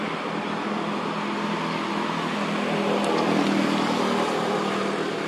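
A motor vehicle's engine running steadily, with a faint click about three seconds in.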